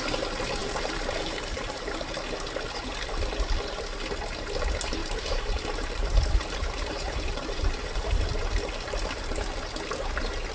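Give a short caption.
Waterfall: water splashing steadily down a stepped rock cascade into a pool.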